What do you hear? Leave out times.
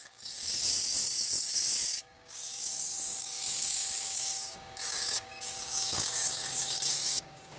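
A wooden duck-call blank spinning on a small lathe, worked by hand in several bursts of scraping hiss that stop and start.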